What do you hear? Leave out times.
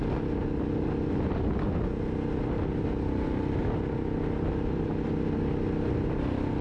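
2006 Arctic Cat 500 ATV's single-cylinder four-stroke engine running while riding.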